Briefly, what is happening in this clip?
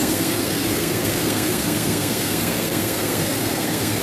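Märklin H0 model trains running on metal track: a steady whir of their small electric motors and rolling wheels.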